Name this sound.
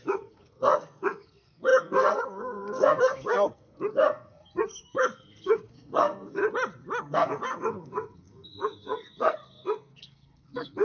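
dog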